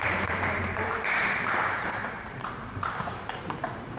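Table tennis ball being struck back and forth in a rally, each hit a sharp click off bat and table, quick at first and sparser later. A few short high squeaks, shoes on the hall floor, come in between.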